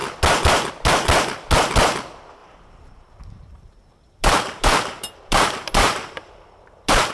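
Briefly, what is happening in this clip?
Glock 34 9mm pistol firing, very loud shots in three fast strings.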